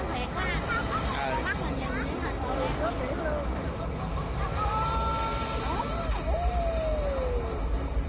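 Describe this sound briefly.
Voices with many rising and falling sliding sounds over a steady low rumble, from an outdoor water-screen projection show and its audience.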